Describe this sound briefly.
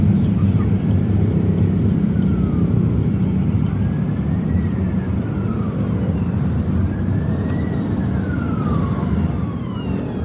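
A wailing siren over a steady low rumble.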